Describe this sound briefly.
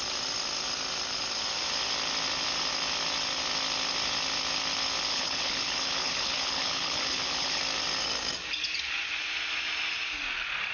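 SDS Max rotary hammer drill with a cross-head masonry bit boring into brick.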